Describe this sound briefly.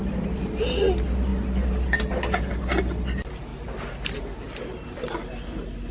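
Metal spoons clinking and scraping against small ceramic soup bowls in scattered light clicks.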